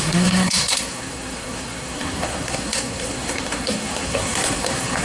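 Light metallic clicks and clinks of valve cover bolts being set in place and started by hand on a Honda GCV small engine's overhead-cam valve cover: a few scattered taps, the loudest about a second in.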